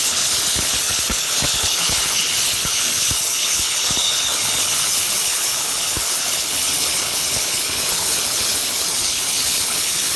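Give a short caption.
CNC oxy-fuel cutting torch hissing steadily as its jet cuts through thick steel plate.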